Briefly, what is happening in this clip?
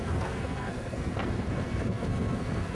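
Strong wind buffeting the microphone on a sailing yacht's deck, a heavy rumble over the rush of choppy water.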